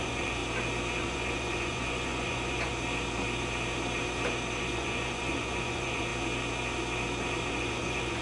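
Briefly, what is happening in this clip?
Steady low hum and hiss from a running Admiral 24C16 vacuum-tube television chassis, with a few faint ticks.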